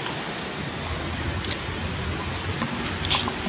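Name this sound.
ambient noise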